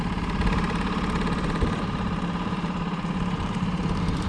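Outboard motor running steadily at trolling speed, a constant even drone with one low note.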